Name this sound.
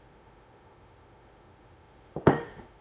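plastic wrap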